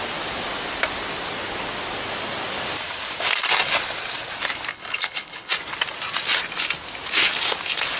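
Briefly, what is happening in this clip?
Rustling and small clicks from handling a fabric storage bag and a coiled LED light strip.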